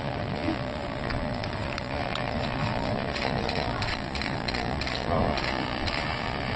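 A ship's fittings creaking and clicking irregularly over a steady low rumble as the vessel labours in a heavy storm sea, with a sharper knock near the end.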